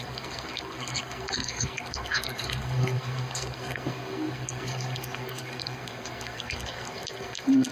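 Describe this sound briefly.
Cats chewing and mouthing soft cooked chicken and liver close to a microphone: faint wet chewing clicks and smacks, scattered and irregular, over a steady low hum.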